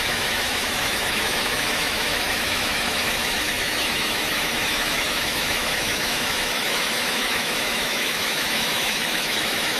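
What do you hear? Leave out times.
Band sawmill running steadily, its blade sawing lengthwise through a teak log.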